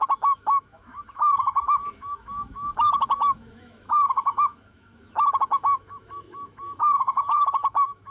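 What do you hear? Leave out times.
Zebra dove (perkutut) cooing.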